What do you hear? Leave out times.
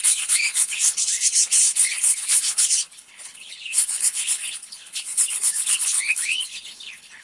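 Dry toast rusk being rubbed on a small metal hand grater into crumbs.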